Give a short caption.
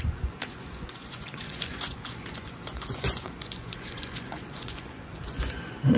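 Thin plastic coin bags crinkling and rustling as they are peeled open and handled.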